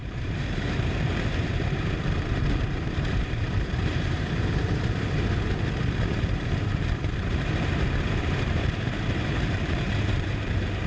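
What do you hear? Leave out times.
Motorcycle riding along an open road, its engine running under a steady rush of wind on the bike-mounted camera's microphone.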